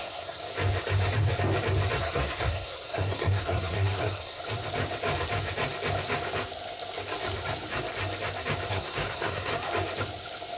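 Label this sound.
grater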